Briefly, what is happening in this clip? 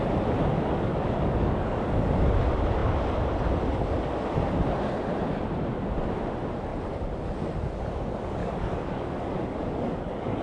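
Sea waves washing and breaking against the concrete armour blocks of a breakwater, with wind buffeting the microphone.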